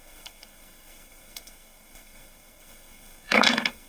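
Dice rolled onto a table: a short, loud clatter about three and a half seconds in, over in under half a second.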